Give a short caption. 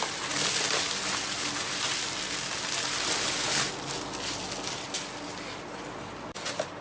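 Plastic bubble wrap being cut with scissors and pulled off a cardboard box.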